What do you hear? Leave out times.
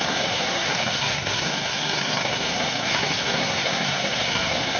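Small engine-driven water pump running steadily with a rapid, even beat, drawing water up and pushing it out through a hose.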